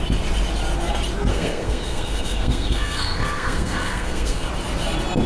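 Marker writing on a whiteboard: faint scratches and small taps of the felt tip as a word is written, in a quiet room.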